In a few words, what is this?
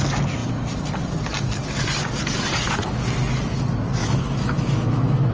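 paper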